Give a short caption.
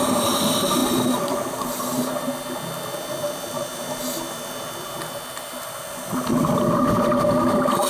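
Scuba diver breathing through a regulator underwater: long bursts of exhaled bubbles, three of them, with quieter gaps between for the in-breaths.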